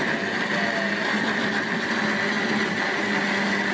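Small electric blender's grinder jar running steadily, held down by hand, its motor giving an even hum with a high whine as it grinds fresh red chilies into a paste.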